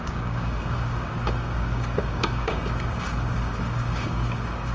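Torx screwdriver working out the screws that hold a car's stock fog light in the bumper: a few scattered light clicks, the sharpest about two and a half seconds in, over a steady low hum.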